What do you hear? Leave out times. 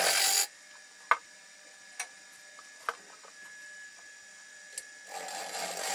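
Box elder bowl being worked on a wood lathe.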